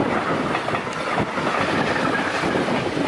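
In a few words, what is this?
freight train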